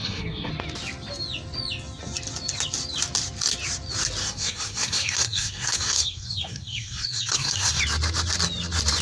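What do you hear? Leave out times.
Crisp rustling and crackling of kangkong (water spinach) stalks and leaves being handled and tied into bundles, with a few soft thumps. Chickens cluck now and then in the background.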